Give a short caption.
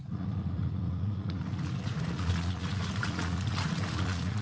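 Mika 6 kg semi-automatic washing machine's wash motor humming as the pulsator churns clothes in water with a sloshing swish.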